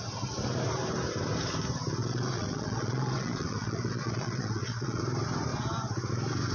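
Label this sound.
engine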